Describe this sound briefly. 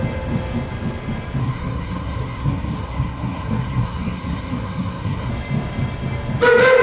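Narrow-gauge K-27 2-8-2 steam locomotive 463 working slowly, its exhaust beating in a steady fast rhythm.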